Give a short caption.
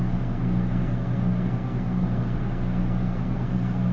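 A steady low hum over a faint even hiss, wavering slightly without stopping.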